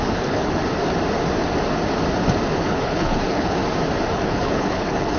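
Steady low rumble of an idling vehicle, heard from inside the stopped car's cabin, with one faint click about two seconds in.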